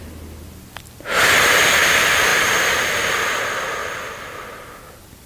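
A person's long breath out, starting abruptly about one and a half seconds in and tapering off over about four seconds.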